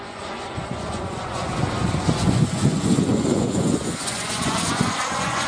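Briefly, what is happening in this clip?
Jet Munt 100 model turbine engine of a radio-controlled model jet running in flight as it makes a pass.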